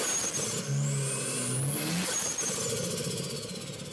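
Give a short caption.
Turbocharged car accelerating hard, heard from inside the cabin.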